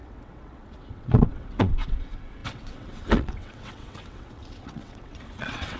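Pickup truck rear cab door being opened from outside: several sharp clicks and clunks of the handle and latch, the first and loudest about a second in. Near the end comes rustling as a soft tool bag is lifted into the cab.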